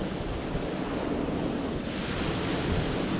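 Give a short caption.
Small waves breaking and washing in over a stony beach.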